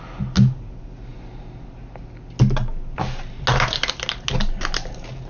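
Small plastic kit parts and packaging being handled by hand: a single click about half a second in, then from about two and a half seconds a quick run of clicks and rustles.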